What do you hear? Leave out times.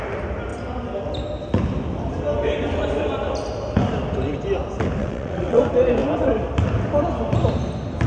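Basketball bouncing on a hardwood gym floor during play, with players' voices calling out, all echoing in a large indoor gymnasium.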